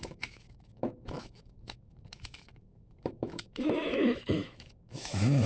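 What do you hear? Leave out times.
Plastic clicking and scraping of a Minions-themed Happy Meal puzzle cube being twisted by hand, its layers turning stiffly and badly.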